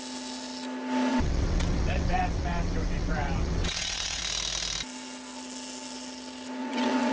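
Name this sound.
impact wrench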